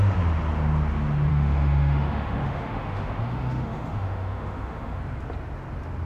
Berlin: Vermessungspunkt Friedelstraße / Maybachufer - Klangvermessung Kreuzkölln ::: 27.10.2010 ::: 14:57
Berlin, Germany, 27 October